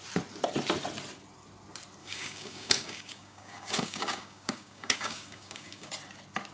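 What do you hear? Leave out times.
White plastic housing of a TP-Link CPE220 outdoor access point being handled and its bottom cover worked loose: irregular plastic clicks, taps and scrapes.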